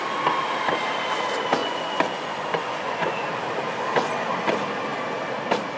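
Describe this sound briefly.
Alstom Citadis Dualis electric tram-train rolling slowly into the station: steady wheel and rail noise, regular clicks of the wheels over rail joints that come further apart as it slows, and a thin whine falling in pitch as it brakes.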